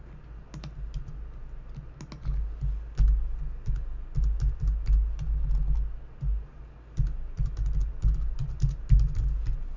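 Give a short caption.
Typing on a computer keyboard: irregular key clicks over dull low thumps.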